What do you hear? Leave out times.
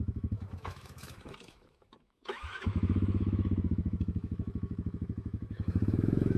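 Enduro motorcycle engine running at low, varying revs.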